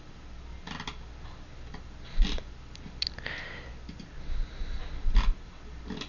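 Computer mouse button clicking, about half a dozen separate clicks spaced a second or so apart, the loudest about two and a half seconds in, over a low steady hum.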